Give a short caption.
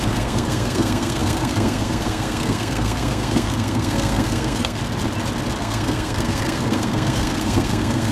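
Steady road noise heard from inside a moving car's cabin in rain: tyres on wet pavement, the engine's low hum and rain on the car, with no clear change throughout.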